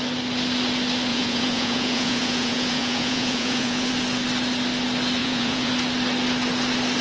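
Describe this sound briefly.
Heavy material-handling machinery running steadily over a conveyor of crushed stone: a loud, even rushing noise with a constant low hum.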